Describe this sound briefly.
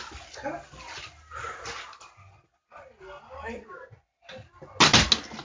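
Scattered small knocks and handling noises with a faint voice.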